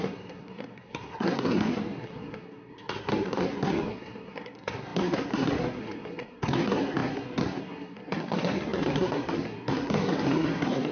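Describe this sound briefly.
Daytime fireworks barrage.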